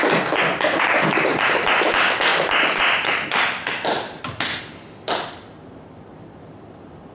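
A small group of people applauding, with separate claps audible, dying away about four seconds in and stopping around five seconds in.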